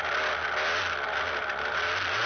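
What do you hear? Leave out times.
KTM 200 EXC two-stroke single-cylinder enduro engine, freshly broken in, running under load on a trail ride, its revs rising and falling as the throttle is worked.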